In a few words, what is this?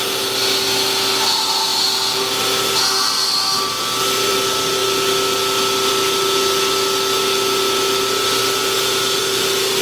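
hydraulic press brake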